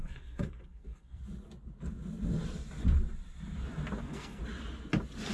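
A kayak being slid into the back of a van: irregular hollow knocks and scraping against the vehicle's floor and fittings, with a heavy thump a little after two and a half seconds in and sharper knocks near the end.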